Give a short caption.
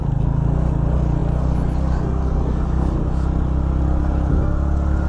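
Suzuki GS150 motorcycle's single-cylinder engine running steadily while the bike is ridden over a stony dirt track.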